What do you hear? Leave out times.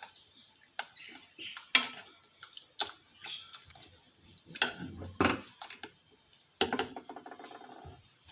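Wire potato masher mashing cooked strawberries in syrup in an aluminium saucepan: irregular clicks and knocks of the masher against the pan with wet squashing, over a steady high-pitched whine.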